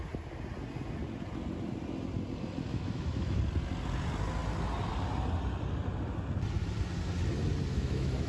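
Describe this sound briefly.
Car engines running at low revs as cars roll slowly past one after another.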